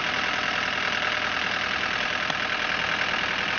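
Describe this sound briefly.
Micropile drill rig's engine power pack running steadily at a constant pace.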